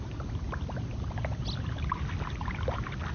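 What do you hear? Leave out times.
Steady low wind rumble on the microphone outdoors.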